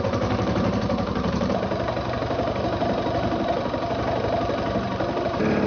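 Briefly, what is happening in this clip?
Small milling machine cutting a cast aluminium block with an end mill: a steady machine hum with a rapid, even rattle.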